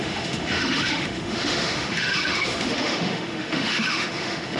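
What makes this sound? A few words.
boat hull water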